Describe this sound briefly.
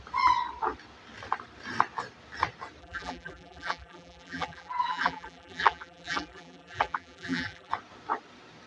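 Kitchen knife slicing a cabbage into thin shreds on a plastic cutting board.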